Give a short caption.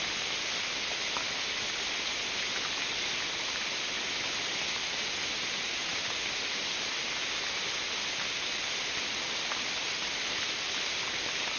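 Rain falling steadily, an even hiss with no thunder.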